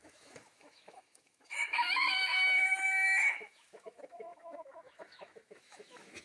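A rooster crows once, a single call of about two seconds starting a couple of seconds in, with chickens clucking softly around it.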